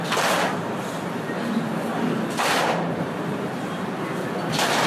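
A group of mourners beating their chests in unison in Bushehri-style matam: three loud, sharp slaps about two seconds apart, over a steady background of voices.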